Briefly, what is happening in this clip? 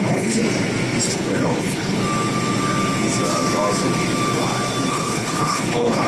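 Car wash machinery running with a steady noise and a thin high whine.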